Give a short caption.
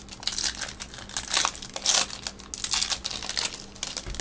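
Foil trading-card pack wrapper being torn open and crinkled by hand.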